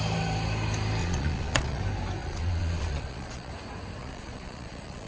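Latch of a campervan's gas-bottle locker door clicking shut, two sharp clicks about two seconds apart, over the steady low hum of a vehicle engine that fades out about three seconds in.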